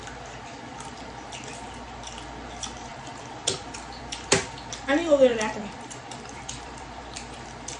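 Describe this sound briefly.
People eating nachos by hand: faint chewing and mouth sounds with scattered sharp clicks.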